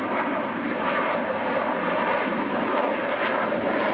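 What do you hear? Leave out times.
F-16 fighter's jet engine running loud at display power, a continuous roar whose whining tones slide up and down in pitch as the jet climbs and turns.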